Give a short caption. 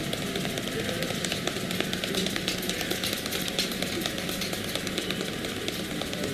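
Fingertips rubbing and scratching through hair and scalp during a head massage: a continuous fine crackling rustle over a low steady hum.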